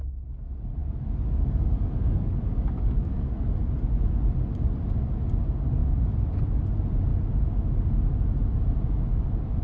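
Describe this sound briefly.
Steady road and engine noise of a truck heard from inside the cab while driving.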